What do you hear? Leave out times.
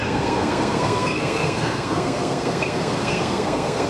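Electric commuter train running on the Hanshin line, a loud steady rumble of wheels on rails with brief, scattered high wheel squeals and a faint rising whine.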